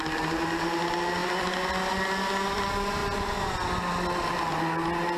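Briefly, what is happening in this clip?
A Yamaha KT100 two-stroke kart engine racing at full throttle, heard onboard.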